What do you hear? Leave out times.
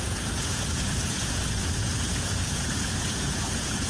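Heavy rain pouring down steadily onto a flooded street, an even hiss with no breaks.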